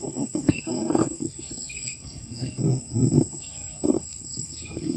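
Insects droning steadily in a high, thin tone, with irregular footsteps and rustling through dry leaf litter and undergrowth.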